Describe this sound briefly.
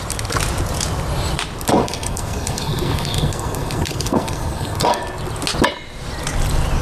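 A kitchen knife cutting raw beef ribs apart on a wooden cutting board.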